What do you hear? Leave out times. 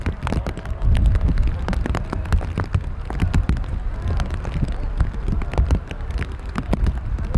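Rain with gusts of wind rumbling on the microphone.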